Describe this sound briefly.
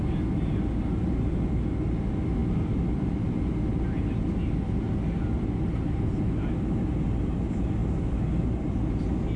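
Steady cabin noise of a Boeing 767-300 airliner in cruise, heard at a window seat over the wing: a deep, even rush of airflow and jet engine drone with a faint, steady higher whine.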